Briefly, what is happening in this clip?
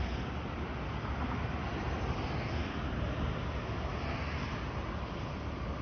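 Steady outdoor noise by the sea: wind rumbling on the microphone over the wash of water on the shore rocks.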